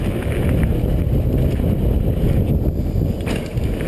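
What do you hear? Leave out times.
Wind buffeting a helmet-mounted camera microphone over the rumble of a downhill mountain bike's tyres on dirt and gravel, with scattered small knocks and rattles.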